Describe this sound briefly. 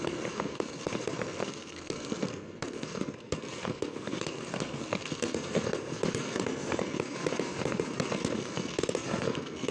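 Aerial fireworks launching and bursting in rapid succession: a dense, continuous string of bangs and pops.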